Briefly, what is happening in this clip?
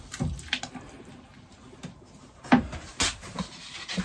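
Crushed malt grain poured from a plastic scoop into the mash water of an electric brewing kettle while doughing in: a steady pouring hiss, with the scoop scraping and knocking as it is refilled from the grain bucket.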